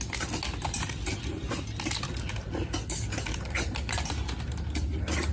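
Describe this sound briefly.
Small snail shells clicking and rattling against steel plates and each other as several people pick through them and eat them by hand: a rapid, irregular patter of small clicks.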